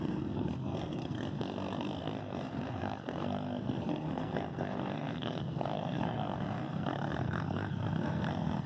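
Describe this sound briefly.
Off-road dirt bike engines revving hard, the pitch rising and falling, as the bikes plough through a flooded, muddy stream crossing with water splashing.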